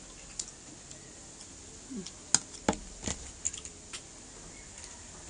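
Crisp slices of unripe green mango being bitten and chewed: a scatter of short, sharp crunchy clicks, bunched together a little past the middle.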